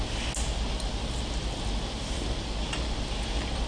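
A few faint, sharp clicks over a low steady room hum: a person biting and chewing a crispy air-fried steak fry.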